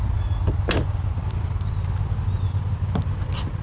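Steady low rumble with a couple of light knocks, about a second in and about three seconds in.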